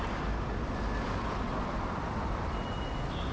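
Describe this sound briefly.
Steady city road traffic.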